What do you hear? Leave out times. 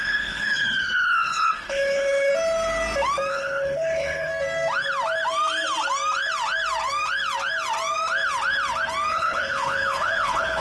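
Sirens of several UK fire engines sounding together on an emergency response.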